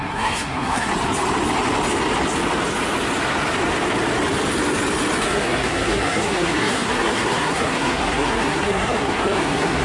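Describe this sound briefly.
Passenger train passing close by.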